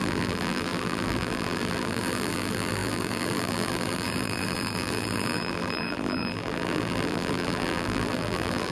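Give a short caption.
Oxygen rushing through a portable ventilator and its breathing tubing during a test: a loud, steady hiss.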